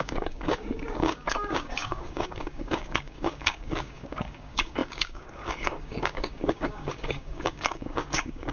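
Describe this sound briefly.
A woman chewing and biting food right against a clip-on microphone: a dense run of short wet crunches and mouth clicks. A faint steady low hum lies underneath.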